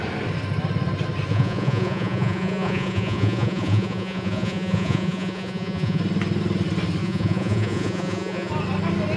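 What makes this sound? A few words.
mixer motor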